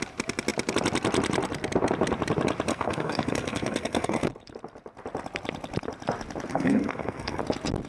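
Paintball markers firing rapid strings of shots, many pops a second, that cut off abruptly about halfway through. After that only scattered single shots are heard.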